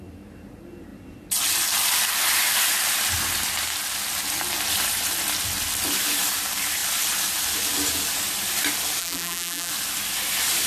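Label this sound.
frying food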